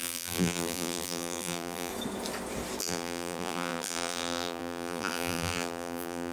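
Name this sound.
kitchen tap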